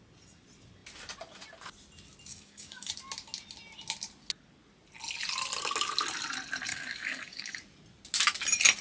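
An iced drink being made in a tall drinking glass. A spoon ticks against the glass as drink powder is stirred in, then liquid is poured in with a steady hiss for a couple of seconds. Near the end, ice cubes clatter loudly into the glass.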